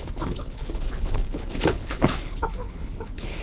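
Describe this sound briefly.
Hens clucking while they peck meat scraps from a hand.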